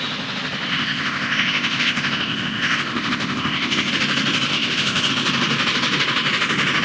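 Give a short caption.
NG/G16 Garratt narrow-gauge steam locomotive working a freight train past.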